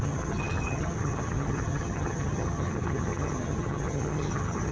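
Water boiling hard in a pot with tomatoes, onions and garlic in it: a steady bubbling hiss with many small pops.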